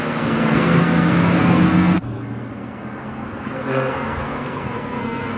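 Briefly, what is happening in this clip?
Sports cars driving past one after another through a track corner, their engines braking down and accelerating back up so the pitch falls and rises.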